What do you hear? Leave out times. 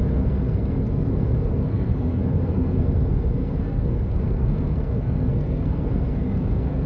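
Steady low rumble of engine and tyre noise heard inside a car's cabin while it cruises at highway speed.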